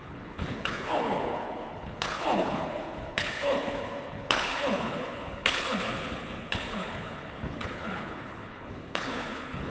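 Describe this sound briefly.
Bodies and feet thudding on gymnastics mats during a wrestling scuffle, mixed with shouts and yells that rise and fall in pitch.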